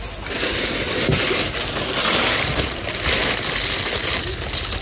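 Plastic carrier bag and blister packaging rustling and crinkling as they are handled, with one short low thump about a second in.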